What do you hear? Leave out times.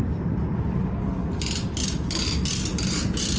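Consew 339RB-4 two-needle walking foot industrial sewing machine running and stitching through fabric.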